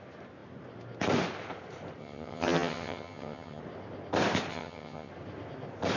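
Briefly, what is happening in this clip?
200-gram consumer firework cake firing shot after shot.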